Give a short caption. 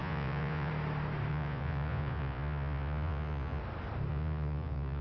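Road vehicle's engine running at speed on an open road.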